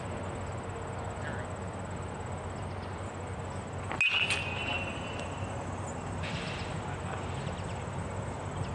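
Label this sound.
baseball bat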